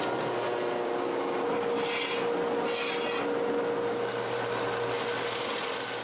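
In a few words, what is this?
angle grinder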